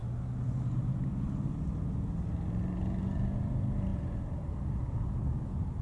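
A steady engine hum that fades out about three and a half seconds in, over a continuous low rumble of wind on the microphone.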